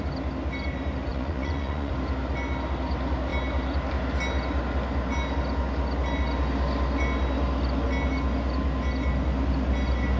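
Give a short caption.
BNSF GE C44-9W (Dash 9-44CW) diesel locomotives running with a steady low rumble that grows as the stack train approaches.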